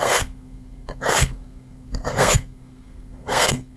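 Small wooden lid scratched close to the microphone in four short, even strokes, about one a second.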